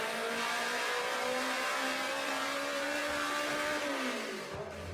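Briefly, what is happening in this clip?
Honda Civic EF four-door engine running a dyno pull on a nitromethane fuel mix, with the car driving the dyno rollers. The revs climb through the gears with brief drops at the shifts.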